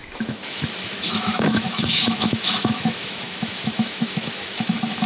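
Irregular crackling clicks, denser about half a second in, over a faint steady hum: capacitor leads being pressed against the microphone capsule contacts on the recorder's open analog board.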